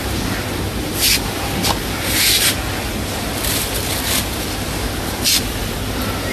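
A steady low hum with several brief, hissy rustles scattered through, the loudest about five seconds in.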